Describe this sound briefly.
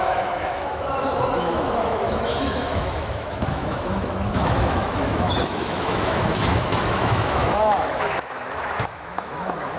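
Futsal being played in a sports hall: players' shouts and calls with repeated thuds of the ball being kicked and bouncing on the wooden floor, echoing in the hall.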